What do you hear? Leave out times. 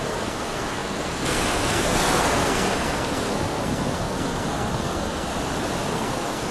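Surf washing up a sandy beach.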